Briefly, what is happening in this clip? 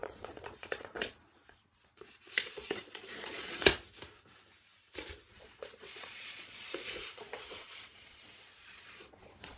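Paper inner sleeve rustling and scraping as a vinyl LP is handled and slid out of it, with a few sharp taps of the record and sleeve against the cardboard.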